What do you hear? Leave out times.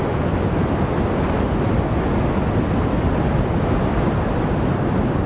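Ocean surf breaking along a rocky coastline, a steady rushing wash, with wind buffeting the microphone.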